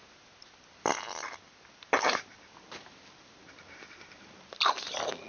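Three short, breathy bursts of stifled laughter close to the microphone, the last the longest.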